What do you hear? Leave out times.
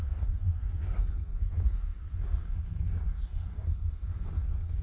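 Wind buffeting the microphone, a low uneven rumble, under a steady high-pitched drone of insects in the summer grass.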